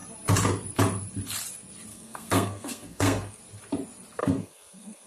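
Metal kitchen utensils knocking and clanking as they are handled: about eight sharp knocks with a short ring after each, spread over roughly four seconds, the loudest about half a second in and near the middle.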